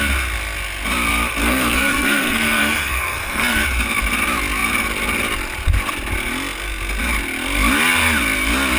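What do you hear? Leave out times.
Enduro dirt bike engine revving up and down over and over, its pitch rising and falling with the throttle as the bike works along rough trail, with a few louder surges and one sharp knock.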